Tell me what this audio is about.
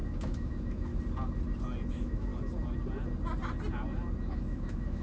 Soundscapes > Indoors
An interior recording of a train.
ambience, filed, interior, recording, Talking, Tannoy, train